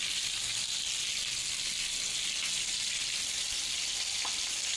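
Food frying in a pan, a steady sizzle, with two faint clicks in the second half.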